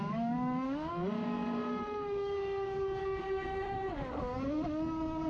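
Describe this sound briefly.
Proboat Impulse 31 RC boat's brushless electric motor whining at speed on 3S LiPo, over the hiss of water spray against the hull.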